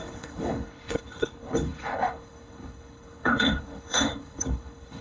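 The globe shade of a Scentsy Stellar electric fragrance lamp being turned and handled on its base: soft rubbing and light clinks, with two sharper clinks a little over halfway through, each ringing briefly. A faint steady hum runs underneath.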